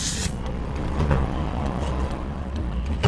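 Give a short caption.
Refrigerator compressor running under test.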